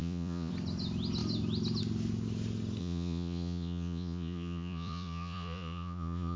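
A steady low motor hum, with birds chirping a few quick phrases over it about one and a half seconds in.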